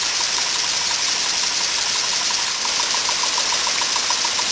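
Small model double-acting oscillating steam engines running on compressed air: a steady hiss with a faint, fast, regular ticking as the cylinders rock and exhaust.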